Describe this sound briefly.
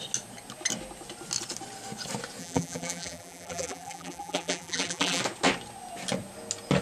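Irregular small clicks, taps and knocks of hands handling hard doll limbs and a small metal hook tool on a worktable.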